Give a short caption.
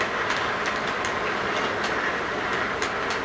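Model intermodal train running past on its track: a steady electric whir and rumble with irregular light clicks from the wheels and cars.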